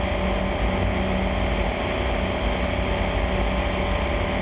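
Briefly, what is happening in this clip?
Small airplane's engine and propeller droning steadily in cruise flight, an unchanging hum with a rushing noise of air beneath it.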